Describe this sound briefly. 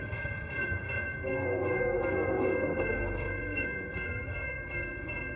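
Grade-crossing bells ringing steadily while the horn of an approaching CN GE ET44AC locomotive sounds.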